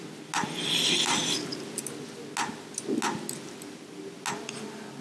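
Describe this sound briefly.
Computer mouse and keyboard clicks: about eight sharp single clicks at irregular intervals, as menu items are chosen and numbers are typed into a form.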